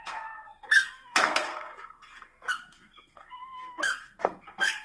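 Kittens mewing over and over in short, high, squeaky calls, each bending up or down in pitch. A brief noisy burst comes about one and a half seconds in.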